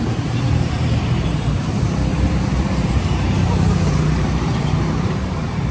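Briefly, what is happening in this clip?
City street traffic.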